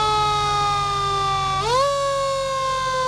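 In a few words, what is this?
siren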